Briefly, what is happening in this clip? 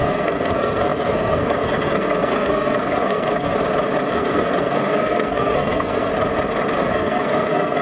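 Radio-controlled scale trucks running with a steady engine drone.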